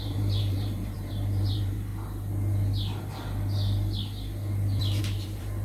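A bird chirping, short falling calls about twice a second, over a steady low hum that swells and fades about once a second.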